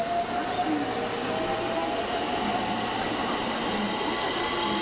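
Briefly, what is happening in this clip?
JR West 223 series electric train pulling out of the station past the platform: a steady rumble of wheels and running gear, with the electric motor whine rising in pitch several times as it picks up speed.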